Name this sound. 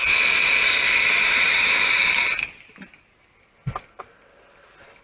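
vape atomizer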